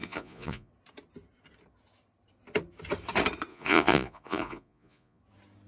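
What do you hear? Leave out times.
Rapid clicking and rattling of hard parts being handled, in two bursts.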